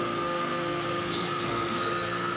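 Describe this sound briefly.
Metal swarf briquetting press running.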